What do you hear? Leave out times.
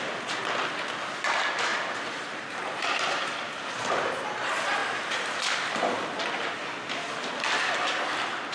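Ice hockey play: repeated sharp knocks and thuds of sticks, puck and bodies against the boards, over skates scraping the ice, with scattered shouts.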